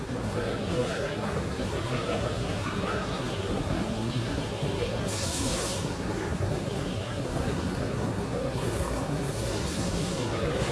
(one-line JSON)
{"title": "Rue de la Boulangerie, Saint-Denis, France - Park opposite Médiatheque Centre Ville", "date": "2019-05-25 11:20:00", "description": "This recording is one of a series of recording, mapping the changing soundscape around St Denis (Recorded with the on-board microphones of a Tascam DR-40).", "latitude": "48.94", "longitude": "2.36", "altitude": "33", "timezone": "GMT+1"}